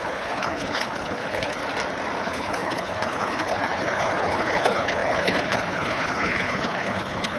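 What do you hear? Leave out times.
Model train running on its track: a steady rumble of the motor and wheels, with many small clicks as the wheels pass over the rail joints.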